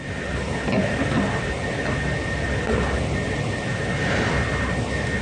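A heavy steel drop weight falls down a plastic pipe and strikes a star-shaped cutter on a bamboo ring, one loud sharp metallic impact at the start that chops the ring into pieces. A few lighter knocks follow as the steel weight and cutter are handled.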